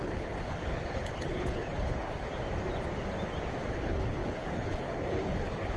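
Mountain bike rolling downhill on a dirt singletrack: a steady rush of wind on the microphone over the low rumble of the tyres, with a few faint ticks about a second in.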